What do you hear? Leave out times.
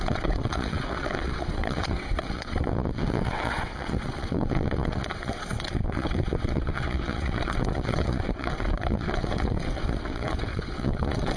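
Wind buffeting the microphone of a camera carried on a moving mountain bike, over the continuous rattle and crunch of knobby tyres on a loose, rocky gravel trail.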